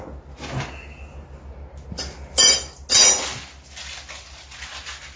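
Hard small objects clinking and knocking as tools and parts are handled on a table, with two louder clatters a little before the middle.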